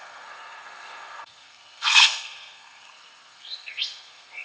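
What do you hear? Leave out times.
Wattlebird calling.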